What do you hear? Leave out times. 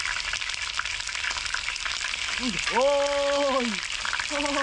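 Chicken wings deep-frying in a pan of hot oil on a gas burner: a steady, dense crackling sizzle with the fat spitting hard. The cook puts the spitting down to rainwater getting into the fat.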